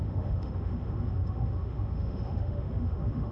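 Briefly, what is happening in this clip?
Steady low rumble of a car driving along a road, engine and tyre noise heard from inside the cabin.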